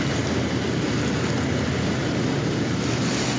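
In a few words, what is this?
ambient noise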